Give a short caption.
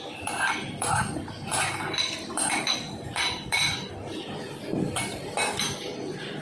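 Ceramic dishes clinking.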